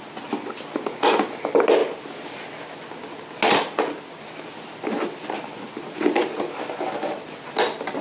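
Hands working at a cardboard headphone box to get it open: scraping and rustling of the packaging, broken by about half a dozen sharp clicks and knocks, the loudest about three and a half seconds in.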